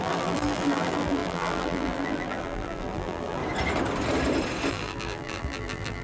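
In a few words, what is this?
steam locomotive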